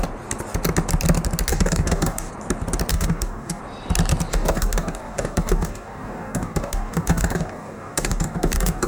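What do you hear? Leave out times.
Typing on a computer keyboard: quick runs of keystrokes in three bursts.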